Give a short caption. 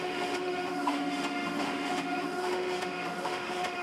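Hydraulic forging press running, its pump motor giving a steady hum with several fixed tones, while its dies squeeze a glowing steel bar.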